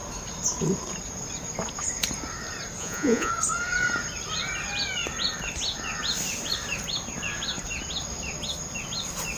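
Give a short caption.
Outdoor ambience of a steady high insect drone, with a bird calling in rapid series of short chirps and other birds warbling. A few brief low sounds stand out.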